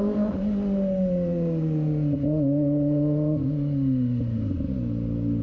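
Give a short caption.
Kawasaki Ninja sportbike's inline-four engine under way, its revs climbing and falling with the throttle. Several sharp drops and quick climbs in pitch.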